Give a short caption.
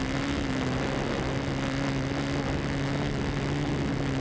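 Engine of a control-line (U-control) model airplane running steadily in flight, heard from a camera on the wing, with the pitch wavering briefly now and then.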